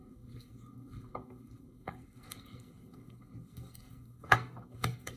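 A metal spoon stirring chickpea salad in a bowl: soft scrapes and light clicks of the spoon against the bowl, with a sharper click near the end.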